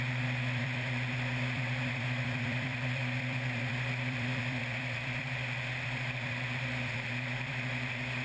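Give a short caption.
Floatplane's piston engine and propeller running at high power in a climb just after lifting off the river, with wind rushing past the wing-mounted camera.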